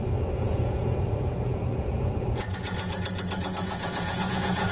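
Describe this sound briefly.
Wood lathe running with an oak crotch blank spinning, a steady hum with a thin high whine.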